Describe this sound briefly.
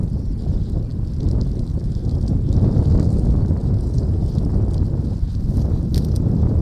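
Wind buffeting the microphone.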